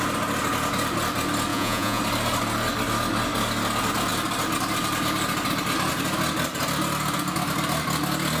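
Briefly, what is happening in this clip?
Built Honda K-series turbocharged four-cylinder in a mid-engined Toyota MR2 idling steadily on its first start after the swap.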